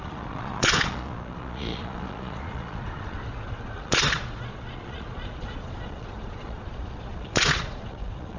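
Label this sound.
airsoft pistol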